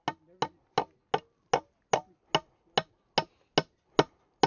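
Steady, evenly spaced sharp strikes of a hand tool on wooden fence-post work, about two and a half blows a second, twelve or so in a row.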